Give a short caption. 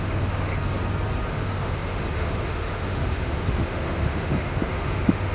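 A steady low motor hum.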